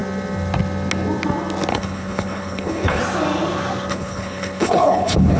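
Steady electrical mains hum in the recording, with scattered clicks and a cluster of louder knocks and bumps about five seconds in.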